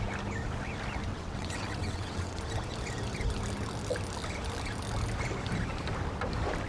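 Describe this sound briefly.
Water lapping against a small aluminium boat's hull over a low steady rumble.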